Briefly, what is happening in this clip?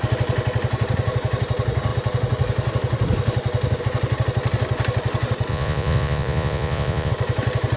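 Motorcycle engine running steadily at an even speed, with a few short clicks and rattles.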